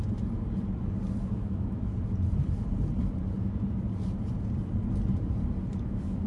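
Steady low rumble of a car driving on a paved road, heard from inside the cabin: engine hum and tyre noise.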